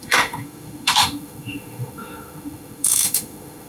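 A few sharp clicks from a hand tool tightening the display mount clamp on an e-bike handlebar: one shortly in, another about a second in, and a quick cluster about three seconds in.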